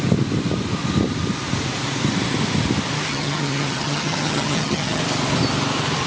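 Steady low rumble of outdoor background noise that flickers constantly; no monkey calls are heard.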